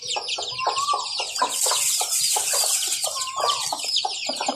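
Thai native (village) chicks peeping continuously in rapid, high-pitched cheeps, with a hen clucking low a couple of times, about a second in and again near the end. Straw nesting material rustles under a hand.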